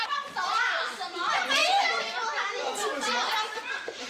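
Several excited, high-pitched voices talking and shouting over one another in a commotion, with no clear words.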